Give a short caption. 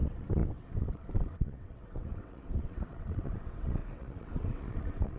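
Wind buffeting the microphone in uneven gusts, a heavy low rumble that surges and falls.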